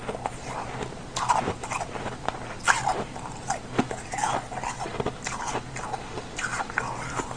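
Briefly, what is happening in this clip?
Ice being bitten and chewed.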